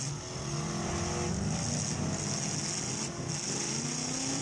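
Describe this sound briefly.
Demolition derby car's engine revving up and down again and again as it is driven, heard from inside the stripped-out cabin, with a loud high hiss that cuts in and out over it.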